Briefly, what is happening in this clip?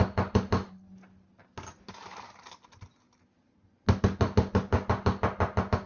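Small hammer tapping metal-clay jewellery pendants on a steel bench block.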